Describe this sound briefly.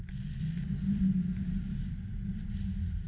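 Wind buffeting an action camera's microphone in paraglider flight.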